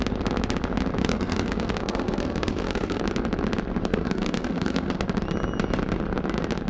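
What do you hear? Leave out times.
Space Shuttle Discovery's launch rumble, its solid rocket boosters and main engines burning during ascent: a steady, deep rumble with dense, rapid crackling.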